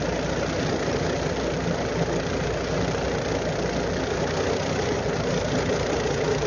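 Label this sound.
engine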